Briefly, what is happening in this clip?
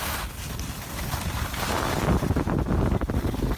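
Wind buffeting the microphone while moving downhill on skis, over the hiss and scrape of skis sliding on packed snow.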